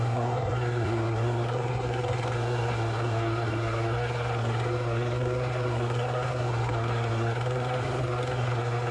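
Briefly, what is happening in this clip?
Mercury Optimax V6 two-stroke outboard idling steadily on the test stand.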